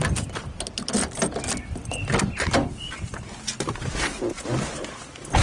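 A car door being opened and someone getting into the seat, with a run of handling clicks and knocks, then a single heavy thump a little before the end as the door shuts.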